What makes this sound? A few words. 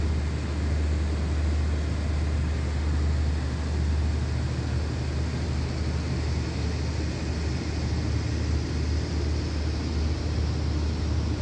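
bell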